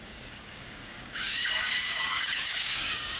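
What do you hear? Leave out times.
Lego Mindstorms NXT robots' electric motors and gear trains whining and rattling as the two robots drive into each other and push, the whine sliding up and down in pitch.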